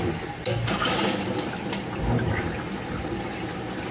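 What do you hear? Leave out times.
Water rushing through a well system's pipes as it refills, sputtering with irregular low thumps as trapped air is pushed out of the lines.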